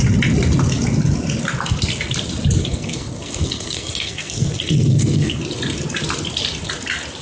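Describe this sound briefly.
Heavy monsoon downpour: rain hissing and water streaming off a roof edge. Deep rumbles swell and fade several times over it.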